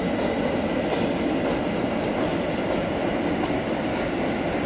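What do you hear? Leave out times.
Freight train of loaded car-carrier wagons rolling steadily across a high viaduct: a continuous rumble with some clickety-clack of the wheels.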